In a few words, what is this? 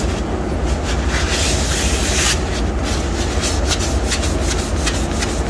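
rubbing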